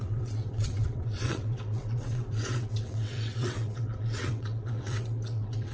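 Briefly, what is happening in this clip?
A man eating instant ramen noodle soup with a fork: slurping and chewing, many short wet clicks one after another, over a steady low hum.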